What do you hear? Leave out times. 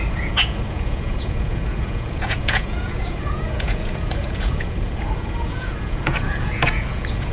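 Birds at a bird bath: short sharp clicks and call notes scattered irregularly, with faint chirps between them, over a steady low rumble.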